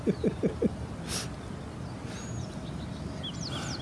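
A quick run of about seven short yelps in the first second, each dropping in pitch, followed by a few thin, high bird chirps near the end.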